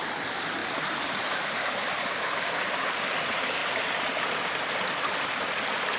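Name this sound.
stream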